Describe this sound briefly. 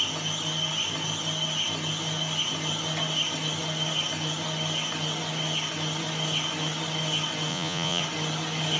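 Metal lathe running steadily, with a continuous high-pitched squeal from the tool working the metal.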